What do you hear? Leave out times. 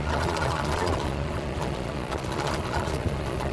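Steady low rumble of a slow-moving motor vehicle's engine and road noise, with scattered light ticks.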